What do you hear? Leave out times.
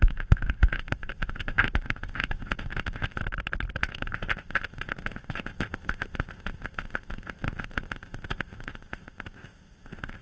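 A dog's metal ID tags clinking rapidly against the GoPro harness mount on his back as he moves along.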